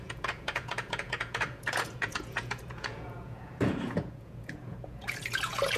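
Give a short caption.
Water splashing and sloshing in a stainless-steel kitchen sink as a hand pushes a plastic toy ship under, in two bursts, with spattering drips between them and a few sharp knocks.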